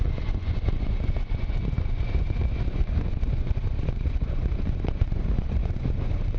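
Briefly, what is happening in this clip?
Motorcycle on the move: a steady low rush of wind buffeting the microphone behind the windscreen.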